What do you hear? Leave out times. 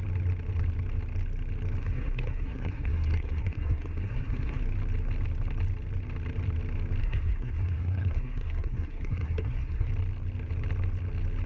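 Can-Am Outlander 1000 XT-P ATV's V-twin engine running at a steady cruise on pavement, its even engine note over a constant low rumble of wind and road.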